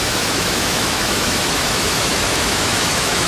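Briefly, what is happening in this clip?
Steady rush of fast-flowing water in a mountain torrent: a loud, even hiss with no distinct splashes.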